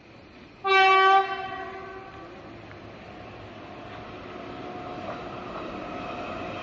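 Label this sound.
train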